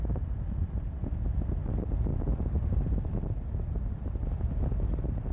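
Road noise from a truck travelling on a freeway: a steady low rumble with frequent short, irregular bumps.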